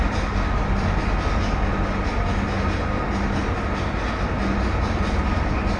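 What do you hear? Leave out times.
Steady background noise with a faint low hum, the open microphone's noise floor while nobody speaks.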